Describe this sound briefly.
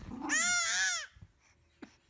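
A dog barking a few times with pauses between.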